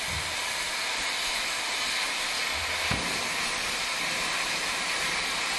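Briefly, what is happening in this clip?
Gas cutting torch hissing steadily as it cuts through container sheet steel.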